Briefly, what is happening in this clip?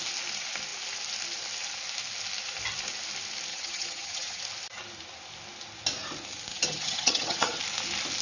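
Chopped onions and green chillies sizzling in hot oil in a non-stick kadhai, stirred with a spatula that scrapes and clicks against the pan now and then.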